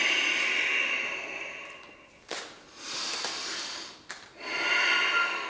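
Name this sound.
breathing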